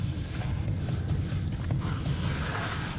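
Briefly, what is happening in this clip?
Hands kneading and squeezing wet sand in a basin: gritty scraping and squishing that swells and fades.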